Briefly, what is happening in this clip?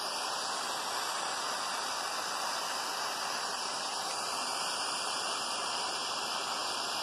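Handheld gas torch burning with a steady hiss, its flame heating a steel high-pressure diesel fuel line for silver brazing.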